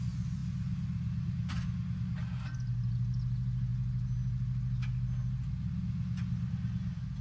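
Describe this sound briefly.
A car door shuts with a knock.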